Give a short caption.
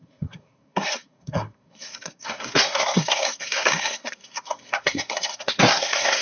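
Handling of trading-card boxes and hard plastic slab cases: scattered clicks and taps.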